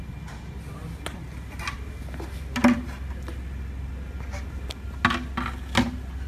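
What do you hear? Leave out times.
Metal connector pieces knocking and scraping against the aluminium edge frame of a portable dance floor panel as it is handled: a handful of sharp clacks.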